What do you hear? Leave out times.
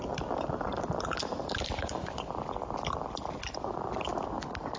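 A baobab trunk heard through a stethoscope fitted with a microphone: a dense crackling of small clicks over a low rushing, which is taken to be water flowing inside the tree.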